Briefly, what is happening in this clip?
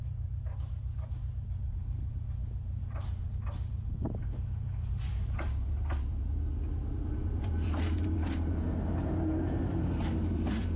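Diesel locomotive approaching and passing close by: a steady low engine drone.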